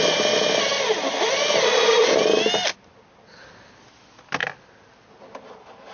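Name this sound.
drill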